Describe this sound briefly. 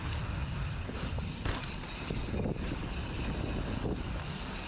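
Wind buffeting the microphone of a camera on a mountain bike riding fast down a dirt trail, over the rolling of the tyres on dirt, with scattered knocks from the bike over bumps and landings.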